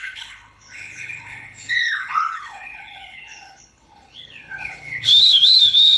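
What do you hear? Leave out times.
White-rumped shamas singing.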